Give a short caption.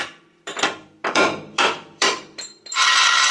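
Angle grinder with a thin cut-off disc cutting through steel brackets inside a Land Rover chassis rail.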